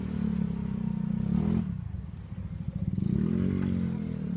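Motorcycle engine running close by, its pitch rising and falling several times as it revs or passes.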